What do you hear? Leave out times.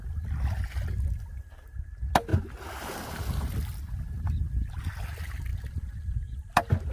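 Rhythmic water strokes from a small fishing boat.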